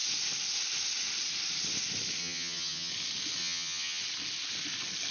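Fresh mint leaves frying in hot cooking oil: a loud, steady sizzling hiss.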